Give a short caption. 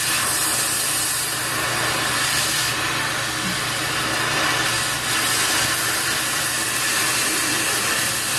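Oxy-fuel cutting torch hissing steadily as it cuts through a rusted steel exhaust pipe.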